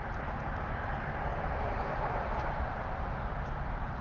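Steady road-traffic noise at a street intersection: an even rumble and hiss with no single event standing out.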